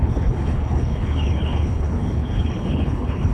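Outdoor background noise: a steady low rumble with faint high chirping calls about one and a half seconds in and again a second later.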